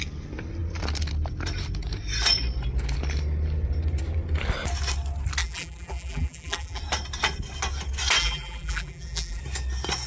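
Scattered light clinks and knocks, with a sharper click about eight seconds in, over a steady low rumble.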